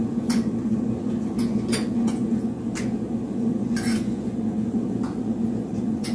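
Light, irregular clicks of a utensil against a mixing bowl as shredded-potato pancake batter is stirred, over a steady low hum.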